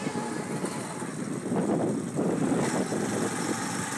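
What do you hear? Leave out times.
Motorcycle engine running while riding along a road, with road and wind noise over the microphone.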